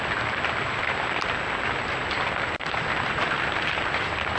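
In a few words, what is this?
trail camera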